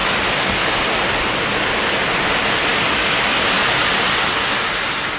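Storm wind rushing through the woodland treetops, a steady roar that sounds like an ocean. It eases a little near the end.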